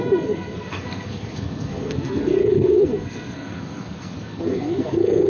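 Domestic pigeons cooing: three coo phrases about two and a half seconds apart, each swelling and then falling away.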